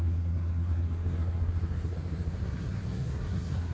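Steady low engine drone of the 1959 Black Ball ferry Coho, heard from its open deck, under a light hiss of wind and water.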